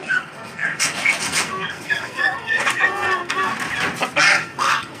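Chickens clucking in short calls, with a louder call about four and a half seconds in. A few light clicks come from the latch of a wooden cage door as it is opened.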